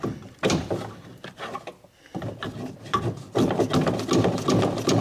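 Irregular clatter and knocking of hand tools and metal parts, sparse at first with a short lull, then a denser run of knocks in the second half.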